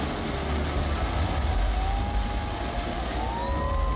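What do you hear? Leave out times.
Fireworks display going off continuously: a dense rumble of bursting shells.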